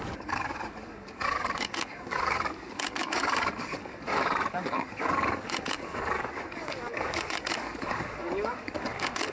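Racehorses walking, hooves clip-clopping on a path in small clusters of sharp knocks, with voices around them.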